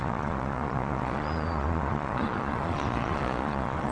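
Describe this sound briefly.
Steady outdoor background noise by a river, with faint high bird chirps.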